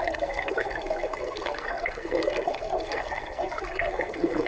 Cape Farewell Hub The WaterShed, Sydling St Nicholas, Dorchester, UK - Sydling Water :: Below the Surface 3
The WaterShed - an ecologically designed, experimental station for climate-focused residencies and Cape Farewell's HQ in Dorset.
England, United Kingdom, 9 April 2022, 10:45